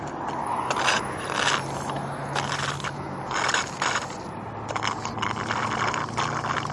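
Bicycle rolling along a concrete sidewalk: steady tyre and wind noise with repeated short scraping and rattling bursts. The sound cuts off suddenly near the end.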